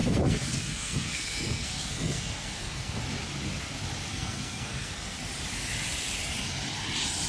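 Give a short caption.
Steady hiss of rain and car traffic on a wet road.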